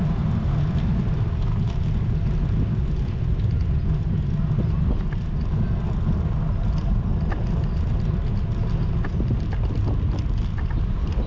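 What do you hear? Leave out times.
Steady low rumble of wind buffeting the microphone of a camera riding on a moving bicycle, with faint street noise underneath.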